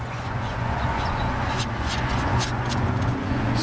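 Steady low mechanical hum, engine-like, under a haze of outdoor background noise, with a few faint short ticks.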